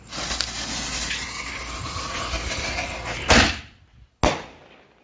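Fuse of a consumer canister shell hissing for about three seconds, then a sharp, loud launch bang from the mortar tube, followed about a second later by a second, slightly quieter bang as the shell bursts.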